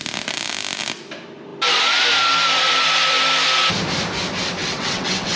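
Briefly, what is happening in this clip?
Two short bursts of MIG welding crackle on the car's body panel.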